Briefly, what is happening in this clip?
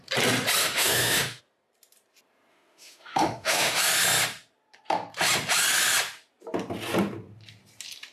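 Hands-on disassembly of a portable band saw's metal housing and handle.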